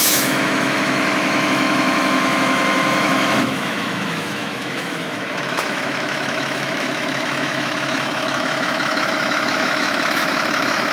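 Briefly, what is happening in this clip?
Mack LR garbage truck with a Curotto Can automated arm. The engine runs raised for the hydraulics as the arm finishes emptying a cart.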